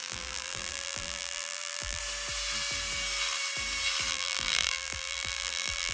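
Ryu RDG6-1 electric die grinder running at steady speed with a constant high whine, its tungsten carbide burr grinding steel to tidy a rough weld corner.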